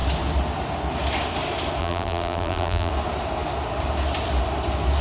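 Interior of an R68A subway car running along the line: a steady low rumble of wheels on rail with a few faint clicks, and a thin steady high tone over it.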